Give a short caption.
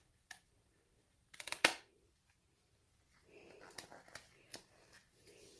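Hard plastic figure parts and a clear plastic base being handled: scattered sharp clicks and taps.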